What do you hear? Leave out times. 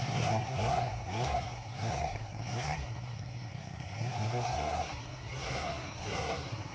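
Benelli TNT249S two-cylinder exhaust being revved in a string of quick throttle blips, each rising and falling.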